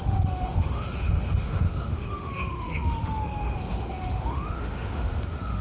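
A siren wailing. Its pitch rises quickly and then falls slowly for about three seconds, and the cycle repeats, rising twice. Underneath is an uneven low rumble.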